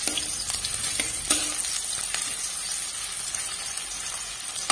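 Sliced onions sizzling steadily in hot mustard oil in a metal kadai, with a few light scrapes of a metal spatula as they are stirred. The onions are being fried until reddish-brown.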